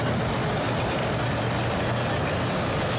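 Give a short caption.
Column of T-72 tanks driving past: a steady, dense rumble of their diesel engines and tracks.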